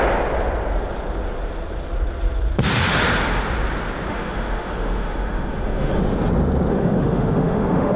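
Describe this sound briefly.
Three 4-inch aerial display shells.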